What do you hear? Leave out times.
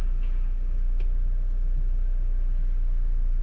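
Steady low rumble of a car's engine and road noise heard from inside the cabin while driving.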